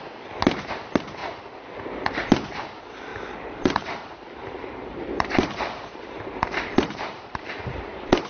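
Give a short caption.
Category 4 firework cake firing.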